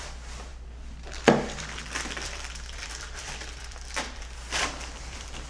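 Rustling, scraping handling noise as tools and lock parts are moved about at the door, with one sharp knock about one and a half seconds in.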